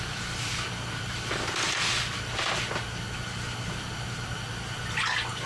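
A steady low hum, with a few brief rustles and scrapes of hands handling gear, about two seconds in and again near the end.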